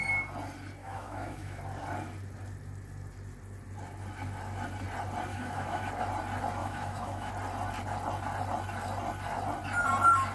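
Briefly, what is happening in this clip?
Wooden spatula stirring and scraping a bubbling butter, sugar and milk mixture in a frying pan as it cooks down toward a caramel, with a soft sizzle under a steady low hum.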